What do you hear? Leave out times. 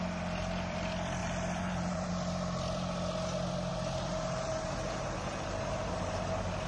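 ACE 550 tractor's diesel engine running steadily under load while pulling a Sonalika rotavator through the soil, its note holding constant throughout.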